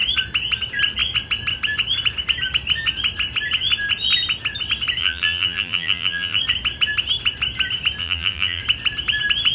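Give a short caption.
Common coquí frogs calling their repeated two-note 'co-quí', over a dense chorus of rapid trilling and a steady high tone.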